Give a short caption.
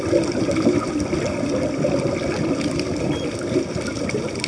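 Scuba diver breathing through a regulator underwater.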